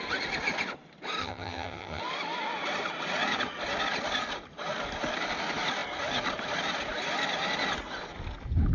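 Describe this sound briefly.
1/10-scale electric RC crawler's motor and gearbox whining as it crawls over rock, the whine wavering with the throttle.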